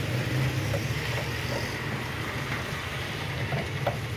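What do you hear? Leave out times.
A steady low mechanical rumble with a faint high whine running through it, broken by a few light clicks and taps.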